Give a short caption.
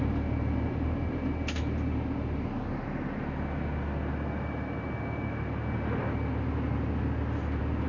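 School bus engine running, heard from the driver's seat inside the bus: a steady low hum with a faint high whine, and a few short clicks.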